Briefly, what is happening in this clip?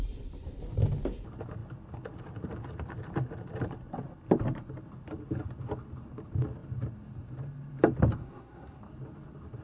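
Old boat carpet and crumbly expanding foam being pulled out and handled: irregular rustling, scraping and crackling with scattered sharp knocks.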